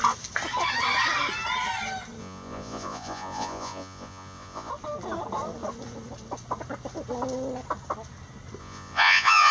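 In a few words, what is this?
chickens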